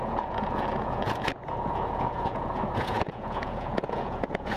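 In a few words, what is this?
firewood processor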